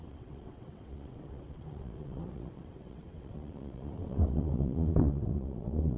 Sound effects > Natural elements and explosions
THUN-Samsung Galaxy Smartphone, CU Thunder, Big, Loud, Boom, Rumble, Or Distant Cannons Nicholas Judy TDC
A big and loud thunder rumble and boom. Also sounds like cannons firing in distance.
big, fire, thunder, cannons, rumble, loud, Phone-recording